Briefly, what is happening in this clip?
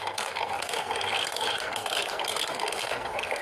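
Plastic marbles rolling and rattling through a Lego Duplo marble run's plastic funnels and chutes: a dense, continuous clatter of small clicks.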